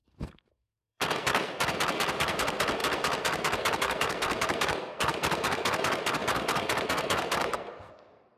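Zastava PAP M90 5.56 AK rifle, unsuppressed, fired in a fast string of several shots a second with a short break about halfway, emptying the magazine until the bolt locks open. The echo of the last shot fades over about a second.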